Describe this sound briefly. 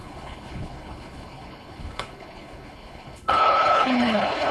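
A low steady hum with a single click.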